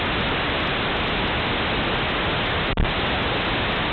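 Loud, steady static hiss in place of the match sound, with a faint click about three seconds in. It is the sign of a recording fault, as the picture breaks up at the same time.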